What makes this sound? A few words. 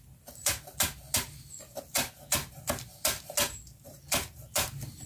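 knife chopping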